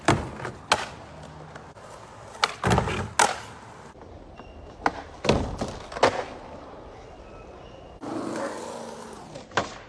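Skateboarding: several sharp cracks of the board's tail popping and of the board slapping down on landings, some followed by a short rumble of the wheels rolling on concrete.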